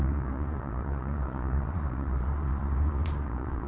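Motor oil pouring from a quart bottle through a plastic funnel into a motorcycle engine's oil filler, refilling it after an oil change, over a low rumble. A single sharp click comes about three seconds in.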